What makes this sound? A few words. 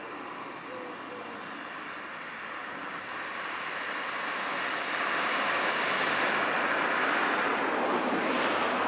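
vehicle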